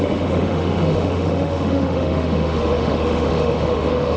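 Heavy diesel engines of a Caterpillar mining wheel loader and haul truck running with a steady low drone.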